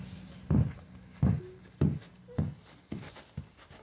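A football bouncing about seven times, the hollow thumps coming quicker and fainter as the ball settles to rest.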